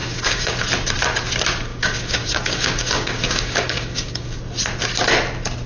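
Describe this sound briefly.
A deck of oracle cards being shuffled by hand: a quick, irregular run of crisp card clicks and riffles.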